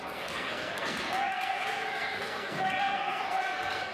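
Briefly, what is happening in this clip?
A basketball bouncing on the hardwood floor of a large gym, under the voices of spectators.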